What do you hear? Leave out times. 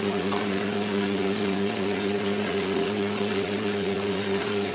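Water running from bath taps into a filling bath, over a steady hum.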